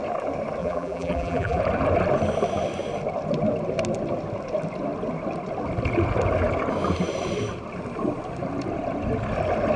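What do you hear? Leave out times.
Scuba diver breathing through a regulator underwater.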